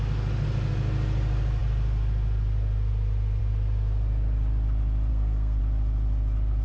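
Honda B18C VTEC 1.8-litre four-cylinder engine of a 1998-spec Integra Type R idling steadily while warming up. It runs nice and quiet with little valve ticking, a sign that the freshly fitted valve stem seals and lost motion assemblies are working as they should.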